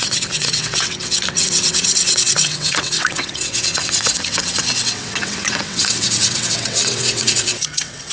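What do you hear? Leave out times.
Abrasive rubbing and scraping on a part of an old two-stroke engine under restoration.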